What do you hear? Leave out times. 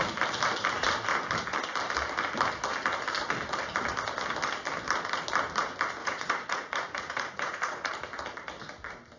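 Audience applauding.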